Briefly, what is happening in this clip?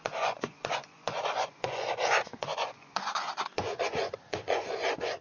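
Felt-tip marker writing on a board.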